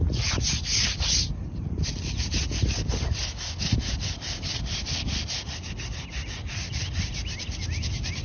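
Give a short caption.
Fast back-and-forth scrubbing of a small hand tool on the stone of a headstone.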